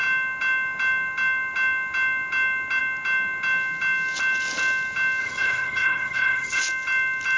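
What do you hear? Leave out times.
Railroad grade crossing bell ringing in an even, fast rhythm, warning of an approaching train.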